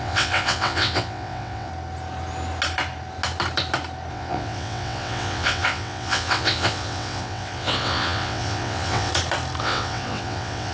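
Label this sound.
remote control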